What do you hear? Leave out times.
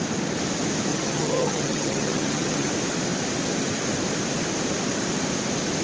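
Fast river rapids rushing steadily: a loud, even wash of white water.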